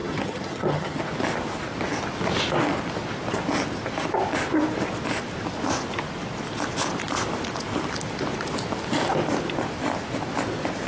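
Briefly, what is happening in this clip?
Beagle puppy making faint sleep noises.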